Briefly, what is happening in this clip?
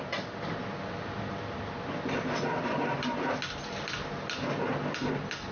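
Hand hammer striking a padlock body on a steel block.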